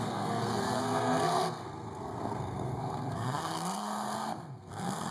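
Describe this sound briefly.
Several demolition derby car engines running and revving together, their pitch repeatedly rising and falling as the cars accelerate and back off.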